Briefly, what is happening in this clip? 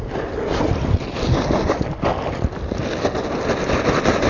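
A plastic weighing bag rustling.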